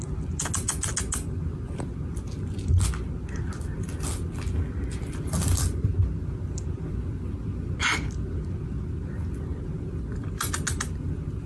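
Kittens batting and pouncing on a small toy on carpet: two short runs of rapid clicking, about half a second in and again near the end, a dull thump about two and a half seconds in, and scattered light scuffs and taps.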